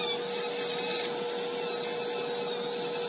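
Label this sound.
rotary tool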